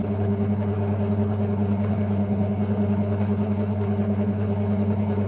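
Electric dough-kneading mixer running with a batch of dough in its steel bowl: a steady motor hum with a slight rapid pulse.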